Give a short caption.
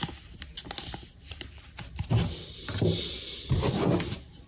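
A trading card slid into a clear plastic sleeve and rigid toploader.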